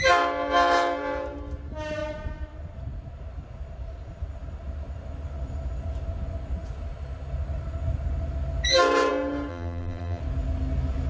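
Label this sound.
freight train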